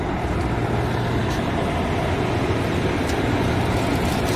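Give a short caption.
Heavy truck's diesel engine idling steadily, a low even hum.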